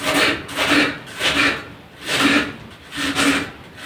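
Kitchen knife slicing an onion into small pieces on a wooden cutting board, with a stroke about twice a second, each ending in a light knock on the board.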